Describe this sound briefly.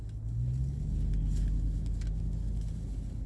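A 2004 Chevrolet Tahoe's V8 engine and road noise heard from inside the cabin while driving slowly.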